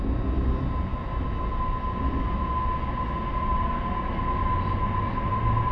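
JR E531-series electric train running between stations, heard from inside the car: a steady low rumble of wheels on rail with a steady high-pitched whine that grows louder about half a second in.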